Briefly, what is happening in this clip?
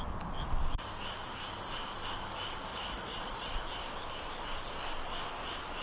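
Night-time insect chorus.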